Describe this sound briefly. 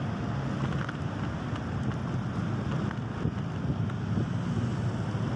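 A motorcycle on the move, heard through a phone's microphone.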